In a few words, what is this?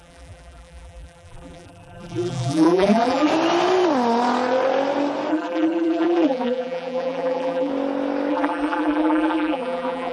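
car engine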